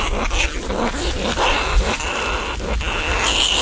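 A freshly trapped rat squealing in high, thin cries while it is handled, loudest near the end, over the rustling of a plastic sack and dry grass.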